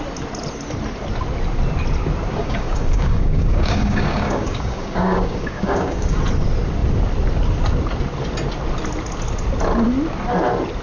freixo de Numao, Douro river, metallic river dock
metallic dock, river, boats, birds, water, children